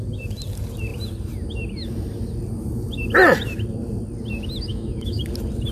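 Small birds chirping in quick repeated notes over a steady low background rumble. About three and a half seconds in comes one short, loud vocal sound that falls in pitch.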